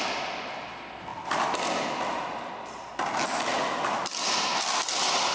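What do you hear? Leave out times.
Racquetball rally.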